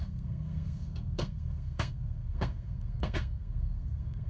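About five sharp clicks and knocks of hard plastic as the reassembled Braun citrus juicer base is handled and tested, spread over a couple of seconds, over a low steady hum.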